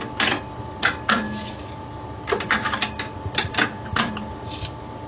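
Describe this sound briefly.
Plastic memory flaps being fitted by hand into a Cremer CF1220 tablet counter's memory flap unit.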